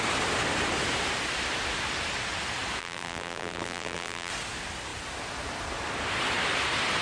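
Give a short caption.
Small waves breaking and washing up a sandy beach.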